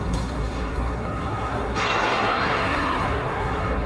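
Construction-site machinery noise inside a tunnel: a steady low hum, with a hissing noise that starts suddenly about halfway through and slowly fades.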